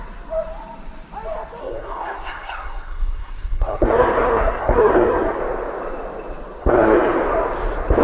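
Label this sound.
gunshots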